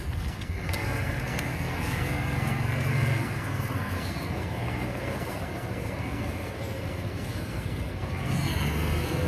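Low rumble of passing road traffic, swelling about two and a half seconds in and again near the end.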